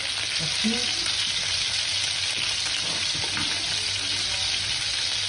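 Skinless chicken pieces sizzling steadily in hot oil and butter in a frying pan, with a few small pops.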